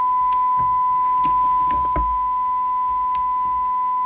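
Steady single-pitched test tone from a signal generator, received and demodulated by a Midland 76-900 CB base station and heard through its speaker while its S-meter is trimmed to read S9. A few light clicks in the first half come from the tool working the trimmer.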